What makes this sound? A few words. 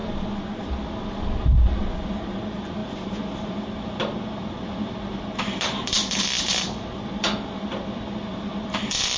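MIG welder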